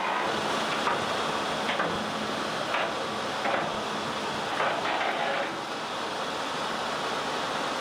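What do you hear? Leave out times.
Bucket chain gold dredge running: a steady rush of water and gravel pouring through its washing plant and sluice.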